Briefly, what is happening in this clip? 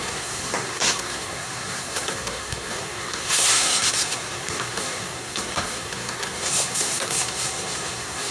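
Scattered clicks, knocks and rustles of camp gear being handled.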